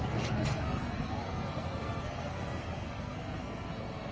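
Scania articulated lorry with a refrigerated trailer driving away, its engine and tyre rumble slowly fading.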